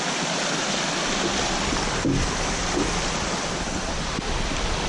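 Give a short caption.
Steady rushing of a small rocky stream flowing past a wooden footbridge.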